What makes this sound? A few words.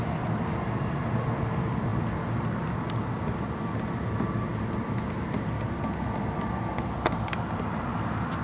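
background rumble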